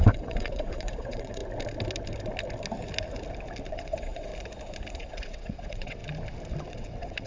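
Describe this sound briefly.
Muffled underwater water noise picked up by a dive camera in its waterproof housing, swelling louder in several long stretches.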